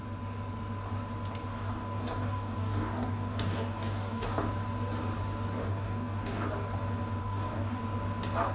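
Wooden spatula stirring thick curry sauce in a nonstick wok, with a few soft scrapes and stirring sounds over a steady low hum and a faint steady high tone; the sauce is being cooked down to thicken.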